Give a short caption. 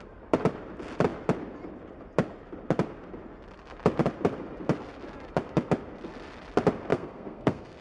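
Fireworks display going off: an uneven run of sharp bangs, at times several in quick succession.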